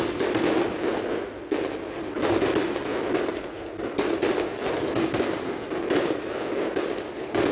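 Fireworks display: aerial shells bursting overhead, a running series of sharp bangs about one or two a second.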